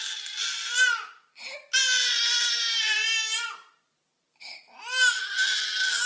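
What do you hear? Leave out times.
A baby crying angrily in a tantrum: four long, high wails with short breaths between them.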